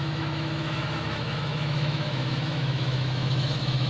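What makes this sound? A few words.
diesel locomotive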